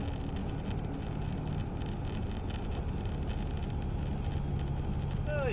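Steady road and engine noise of a car driving along, heard inside the cabin, with a low hum. Near the end a man's voice breaks in with a shout.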